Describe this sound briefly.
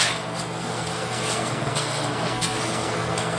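A few short, hissing swishes of a cloth wiped across the truck's freshly sanded paint.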